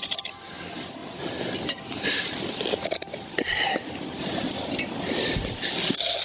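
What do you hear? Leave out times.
A cup scooping snow and tipping it into a cookpot on a small gas stove to melt down for water, with repeated crunching scrapes of snow and light clinks of the cup against the pot.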